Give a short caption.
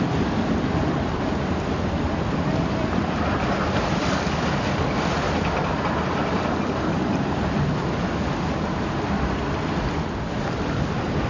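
Car ferry's engines and propellers churning the sea, mixed with waves and strong wind on the microphone.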